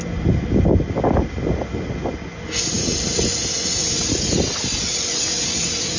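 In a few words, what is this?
brazing torch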